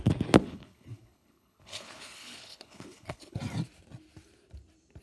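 Cardboard comic mailer being handled and cut open: a few knocks in the first second, then a rasping scrape of cardboard about two seconds in that lasts about a second, followed by light knocks.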